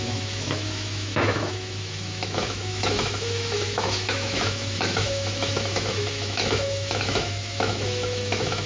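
Sliced vegetables (carrots, cabbage and bell pepper) stir-frying in a hot pan: a steady sizzle with a utensil scraping and tapping against the pan, and one sharper knock about a second in.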